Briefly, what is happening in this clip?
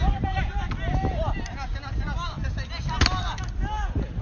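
Young football players shouting and calling to each other across the pitch over a steady low rumble.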